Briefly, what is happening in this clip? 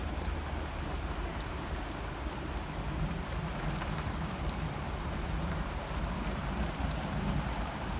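Heavy rain falling on wet paving slabs and lawn.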